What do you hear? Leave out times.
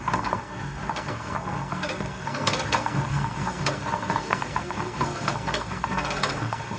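Wooden stick twirled between the palms in a metal pot of boiling stinging-nettle (sisnu) soup, knocking and clicking quickly and unevenly against the pot, with the soup bubbling.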